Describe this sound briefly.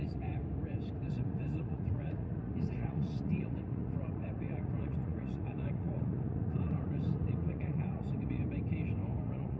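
Steady road and engine noise inside a car cruising on a highway, with many faint short clicks.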